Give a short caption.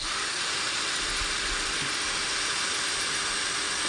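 Cordless drill boring into a concrete block wall with a masonry bit. It runs in three stretches.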